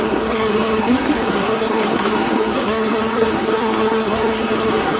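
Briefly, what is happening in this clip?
Home-movie film projector running with a steady whirring hum and a constant mid-pitched tone.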